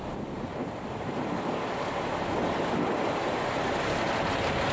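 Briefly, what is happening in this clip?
Steady wash of noise from fire apparatus engines running at a fire scene, mixed with wind on the microphone, fading in from silence after a cut.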